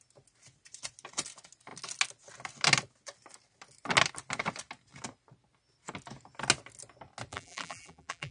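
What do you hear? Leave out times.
Plastic zip-lock pouch being pressed shut along its zipper track by fingers.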